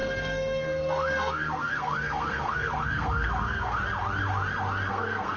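Fire engine siren on a fast yelp, its pitch sweeping up and down about three times a second, preceded by a steady tone of about a second.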